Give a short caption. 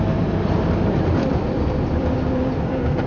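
Inside a Scania OmniCity single-deck bus on the move: steady diesel engine and road noise with a faint whine that drifts slowly in pitch, and a few short rattles from the body and fittings.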